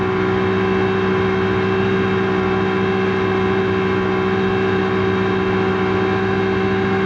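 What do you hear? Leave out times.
Speedboat engine running steadily at cruising speed, heard from on board.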